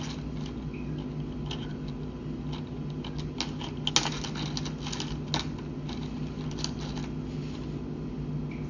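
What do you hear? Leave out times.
Pieces of rough opal clicking and knocking lightly against one another as fingers sort through a pile of stones: irregular small clicks.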